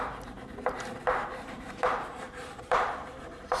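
Chalk writing on a blackboard: a run of sharp taps, each followed by a short scratch, as the chalk strikes and drags across the board forming letters.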